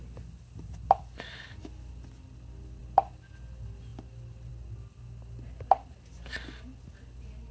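Three short, sharp taps on an Xtool A80 diagnostic tablet's touchscreen, a couple of seconds apart, as menu items are pressed; a soft hiss follows two of them.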